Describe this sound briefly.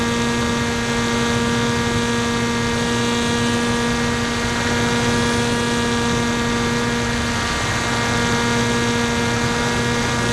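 NTM 2836 1200kv brushless motor driving a 10x5 APC propeller on an FX-61 Phantom flying wing in cruise flight, heard through the onboard camera: a steady, even-pitched motor and propeller drone with a rush of airflow noise underneath.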